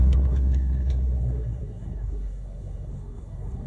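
Low engine and road rumble heard inside the cabin of a Chevrolet Trailblazer. It is heavy for the first two seconds, then drops off to a softer drone.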